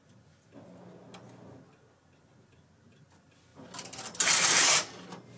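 A few faint clicks of steel needles being nudged into line on a Brother KH585 knitting machine's needle bed. About three and a half seconds in comes a loud sliding rush of about a second as the carriage is pushed across the needle bed.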